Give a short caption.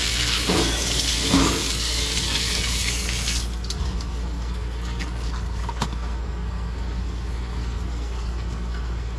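Tap water running steadily into a stainless steel bowl as raw chicken pieces are rinsed and rubbed by hand, with a few clinks of handling.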